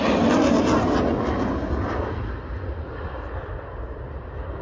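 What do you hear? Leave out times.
Aircraft engines swelling and fading as planes fly past.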